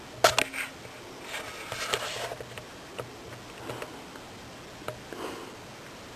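A sharp click about half a second in, then a French bulldog sniffing and snorting for about a second, followed by a few faint clicks.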